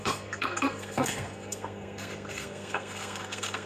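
Light clicks and taps of small hard objects being handled, several close together in the first second and a half, then fainter scattered ticks.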